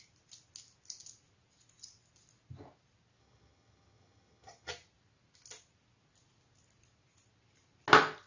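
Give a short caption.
Utility knife slicing through excess tape.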